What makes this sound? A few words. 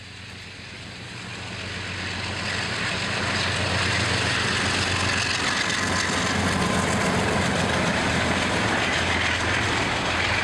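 freight train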